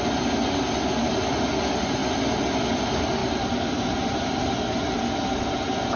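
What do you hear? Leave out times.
AO Smith tankless water heater running a call for heat.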